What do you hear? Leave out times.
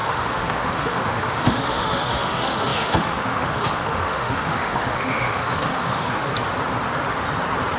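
Steady rushing of a rocky mountain stream.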